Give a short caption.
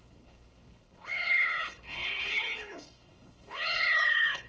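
Animal sounds edited together.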